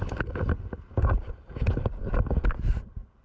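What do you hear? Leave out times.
Shallow surf washing and splashing.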